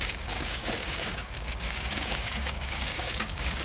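Aluminium foil being crinkled, folded and crimped by hand into a parcel, a quick irregular run of crisp crackles.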